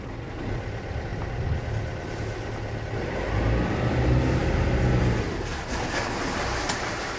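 Inboard diesel engine of a 55-foot sailing yacht running while motoring through a marina. The throttle is opened and the engine gets louder for a couple of seconds from about three seconds in, then eases back.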